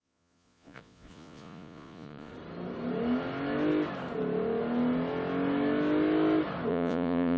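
2014 Lexus IS 350 F Sport's 3.5-liter V6 accelerating hard from a standstill, heard from inside the cabin. The engine note climbs in pitch, drops back at two upshifts of the eight-speed automatic, about four and six and a half seconds in, and eases off near the end as the run to 60 mph finishes.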